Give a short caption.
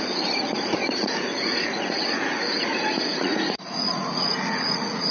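Outdoor lakeshore ambience.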